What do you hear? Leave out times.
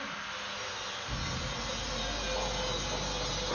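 Hydraulic car parking lift's power unit running.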